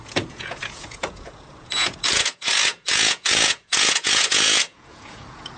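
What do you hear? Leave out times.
Spanner tightening a suspension strut bolt.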